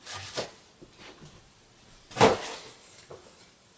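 Handling noise: a few light knocks and clicks of small objects being moved, the loudest about two and a half seconds in.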